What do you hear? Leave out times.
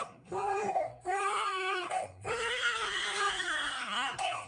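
Newborn baby crying hard.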